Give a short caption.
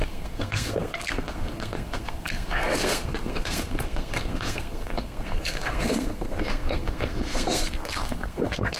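Close-miked eating of a soft cream layer cake: wet chewing and lip smacks, with a metal spoon scooping into the cake.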